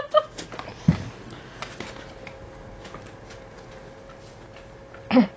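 A padded chair with metal legs set down on the stage floor with a single dull thump about half a second in, after the last of some laughter. Then quiet room tone with a faint steady hum, broken near the end by a brief vocal sound.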